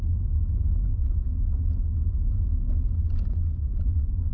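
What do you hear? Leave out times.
Nissan SUV driving on a paved road: a steady, loud, low rumble of tyre and engine noise.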